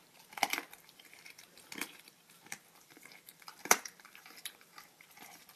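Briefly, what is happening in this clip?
A Formosan mountain dog chewing and crunching on a raw turkey neck: irregular wet chews broken by sharp crunches.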